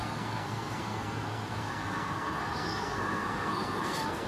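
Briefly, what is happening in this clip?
Interior of an LA Metro light rail car running between stations: a steady rumble of the train on the track with a low hum.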